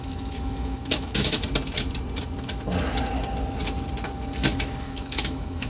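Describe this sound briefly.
Plastic Lego bricks clicking and rattling against a metal baking tray as they are picked through and handled.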